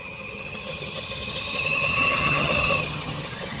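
FTX Outlaw RC monster truck's electric motor and drivetrain whining as it drives over grass. The whine rises a little in pitch and loudness, then falls away about three seconds in.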